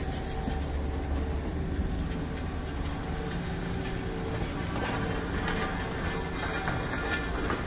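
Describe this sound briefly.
Steel slag processing machinery running: a rod mill, rotary screen and magnetic separator. It makes a steady low rumble with a constant hum and a few scattered clanks of material.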